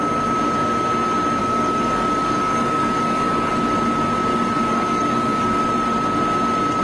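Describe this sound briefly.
EMCO Turn 420 MC Plus CNC lathe running.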